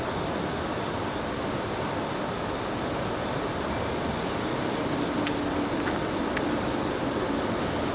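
Crickets trilling in a steady, unbroken high-pitched drone over faint background hiss.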